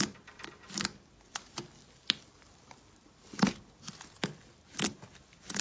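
Hands pressing and kneading a thick, fluffy slime in a plastic tub: quiet, irregular squishes, about ten short separate sounds with near silence between them.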